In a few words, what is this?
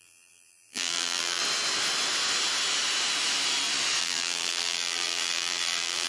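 air tool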